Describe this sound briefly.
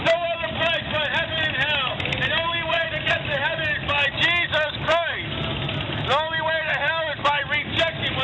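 Harley-Davidson touring and cruiser motorcycles running past in slow street traffic, a steady engine rumble.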